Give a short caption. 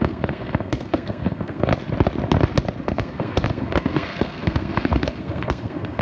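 Fireworks display: a continuous, dense barrage of bangs and crackling from shells bursting in the sky.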